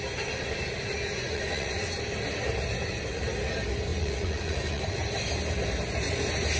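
Freight train cars, covered hoppers and then tank cars, rolling past over a level crossing with a steady rumble of wheels on rail, heard from inside a stopped car.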